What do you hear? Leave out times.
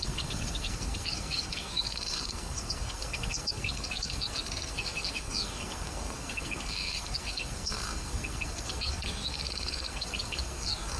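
European goldfinches twittering and calling in quick bursts of short, bright notes and trills, over a steady low rumble.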